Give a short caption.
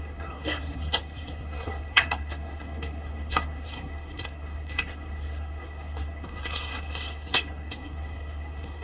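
Close-up eating sounds: scattered clicks and crackles as crispy deep-fried pork hock (crispy pata) is torn apart by hand and chewed, with food and fingers on a plate.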